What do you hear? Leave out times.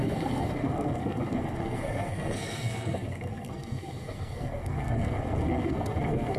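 Scuba regulator breathing heard underwater.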